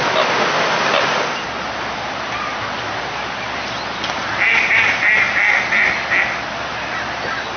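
A waterfowl calls six times in quick succession, about three calls a second, starting about four and a half seconds in. Before that, a steady rushing noise cuts off about one and a half seconds in.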